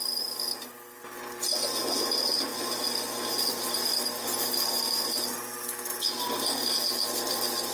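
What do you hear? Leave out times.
Benchtop lathe cutting a 29 mm hole in aluminium.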